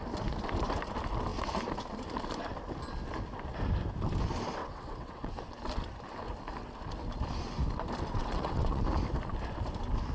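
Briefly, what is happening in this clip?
Mountain bike riding fast down a rough, rocky dirt singletrack: tyres crunching over stones and leaves and the bike clattering over bumps, under a constant rush of wind on the camera microphone.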